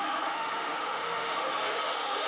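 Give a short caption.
Bench drill press running steadily with a constant whine while a twist bit drills through steel plate, the cutting noise rising and easing as the bit is fed in.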